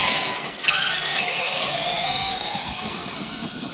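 Brushless electric motor of a Maverick Quantum Flux 1/10 RC truggy whining under throttle. The pitch dips at first, then climbs steadily from about a second in as the truggy accelerates, and the sound fades as it gets farther away.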